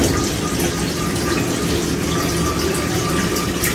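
Water trickling and dripping steadily, the constant background of running water in a guppy breeding tank setup.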